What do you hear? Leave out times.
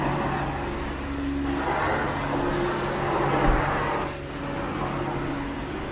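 Carpet extraction wand drawn across carpet in strokes.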